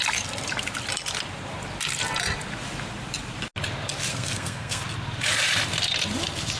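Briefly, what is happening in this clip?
A metal spoon stirring and scraping in a stainless steel bowl of iced dessert, with ice clinking against the metal and glass in irregular bursts.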